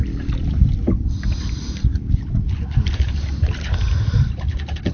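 Small fishing boat on the water: a steady low rumble with scattered light knocks, and two brief hissing bursts about one and three and a half seconds in.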